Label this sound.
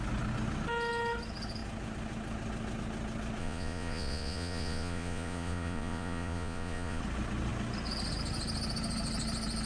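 truck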